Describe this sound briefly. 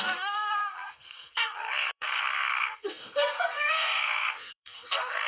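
Short, high bird-like chirps, each dropping quickly in pitch, repeated in quick runs of two to five.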